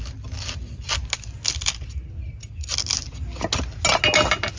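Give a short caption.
Knife cutting hands of green bananas off the bunch's fleshy stalk.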